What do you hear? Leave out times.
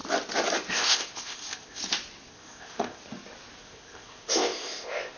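Pen scratching on paper and clothing rubbing against a tabletop, in a series of short bursts.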